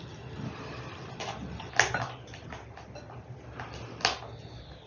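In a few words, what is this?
knock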